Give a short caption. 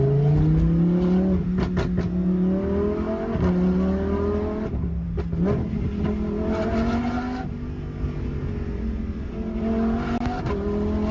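Lamborghini engine heard from inside the cabin, accelerating hard through the gears: the pitch rises again and again and drops at each shift, with sharp exhaust pops and crackles when the throttle lifts.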